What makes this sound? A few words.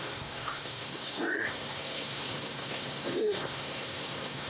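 frying food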